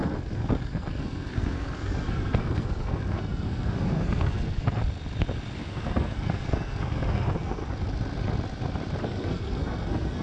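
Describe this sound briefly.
Motorcycle engine running steadily under way, with a dense rumble of wind on the microphone.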